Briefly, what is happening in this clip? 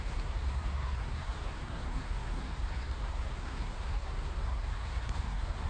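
Steady heavy rain falling on forest foliage: an even, unbroken hiss over a low rumble, with scattered sharp drop ticks.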